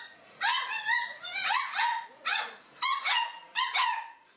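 Beagle puppies barking and yipping: short, high barks that drop in pitch, coming rapidly one after another, two or three a second.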